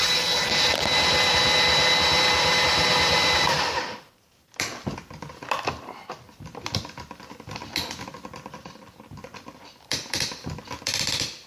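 DeWalt 20-volt cordless drill running steadily with a whine as it drives a coffee grinder's burr, then cutting off abruptly about three and a half seconds in. Scattered clicks and knocks of handling follow.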